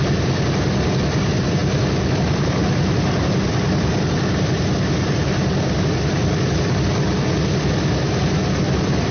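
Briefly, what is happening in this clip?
The B-17G Flying Fortress's Wright R-1820 Cyclone radial piston engines running at idle with their propellers turning, a loud, steady, deep drone.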